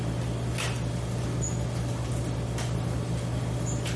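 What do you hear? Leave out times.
Steady low hum of a classroom's machinery, with a scattered series of small sharp clicks and taps.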